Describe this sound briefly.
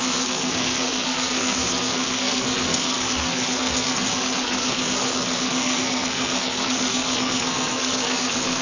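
Steady, even rain with a single low tone held beneath it: a binaural-beat tone.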